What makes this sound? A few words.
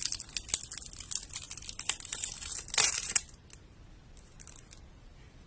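ceramic scratching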